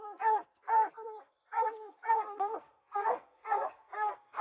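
Coonhounds barking treed at the base of a tree, a steady run of short barks about two a second: the tree bark that tells the hunter the dogs have a raccoon up the tree.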